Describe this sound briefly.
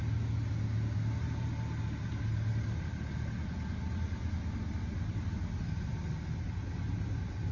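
1971 Ford F-250 Highboy pickup's engine idling steadily with a low, even hum.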